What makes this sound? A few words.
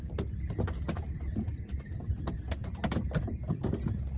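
knocks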